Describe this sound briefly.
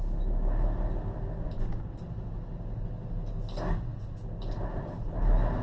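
Mercedes truck's diesel engine idling, heard from inside the cab.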